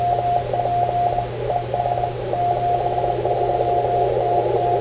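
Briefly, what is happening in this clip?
Morse code (CW) at about 20 words per minute received on an Icom IC-7300 on 40 metres: a single tone of about 700 Hz keyed in dots and dashes over band hiss narrowed by a 500 Hz filter.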